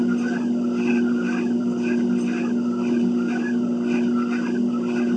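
Treadmill motor running with a steady hum, under a higher whine that wavers about twice a second in step with the walking on the belt.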